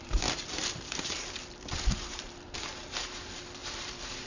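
Clear plastic bag crinkling and rustling as a cardboard box is handled in and out of it, with a few sharp knocks of the box being moved, the strongest about half a second in.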